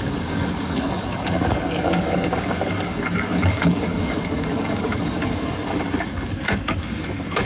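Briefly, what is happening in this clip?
Heljan 009-scale model locomotive and coaches running on the layout's track: a steady low running noise.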